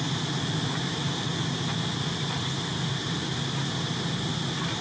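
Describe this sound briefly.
Steady outdoor background.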